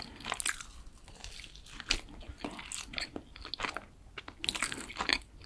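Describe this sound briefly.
Close-miked ASMR biting and chewing of a glazed banana Nutella doughnut with a crumb topping.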